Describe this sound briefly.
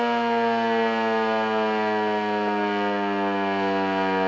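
American Signal T-128 electromechanical outdoor warning siren sounding a tornado-drill alert: one loud, steady wail whose pitch slides slowly and evenly lower as the siren winds down.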